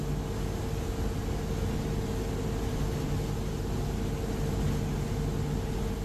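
Trawler's inboard diesel engine running steadily under way, a constant low drone heard inside the wheelhouse, with a steady whine above it.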